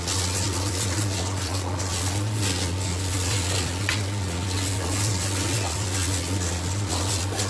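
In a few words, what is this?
hum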